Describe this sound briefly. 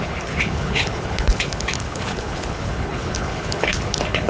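Steady rush of a flowing stream under a crackling wood campfire, with sharp clicks and clinks as a steel wok is handled on a tripod over the fire.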